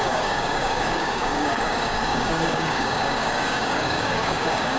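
Steady hissing noise with a thin high tone above it.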